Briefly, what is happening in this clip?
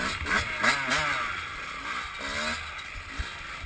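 Enduro motorcycle engine heard from the bike itself, its revs repeatedly rising and falling as the rider works the throttle over rough, rutted ground, with short knocks and rattles from the bike over the bumps.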